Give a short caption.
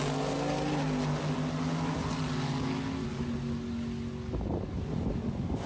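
Two drag cars launching side by side at full throttle, one of them pulling a wheelstand, their engines fading as they run away down the strip.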